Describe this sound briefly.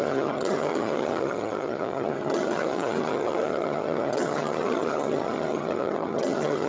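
Aerial firework shells bursting, slowed to half speed: a continuous low rumble of bangs.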